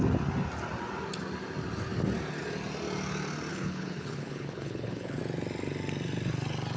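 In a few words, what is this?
vehicle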